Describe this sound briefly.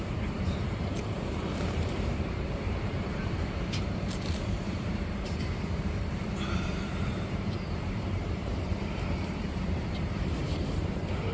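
Steady low rumble of outdoor city background noise, with a few faint ticks.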